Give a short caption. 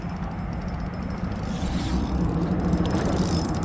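Fishing reel being cranked steadily as a hooked trout is reeled in, its gears giving a continuous low whir, with a few sharp clicks.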